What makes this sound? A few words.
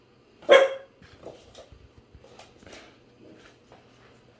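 dog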